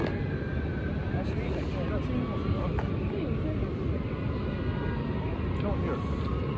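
Steady wind on the microphone, with indistinct chatter of people nearby.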